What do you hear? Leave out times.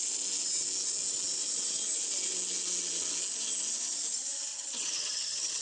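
Handheld power tool buzzing at high speed as it scores a cut through a davit's metal plate, its pitch shifting with the load.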